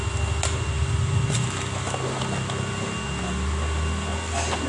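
A few light clicks and taps from a Hot Wheels gift pack's cardboard box with its plastic window being handled, over a low steady rumble.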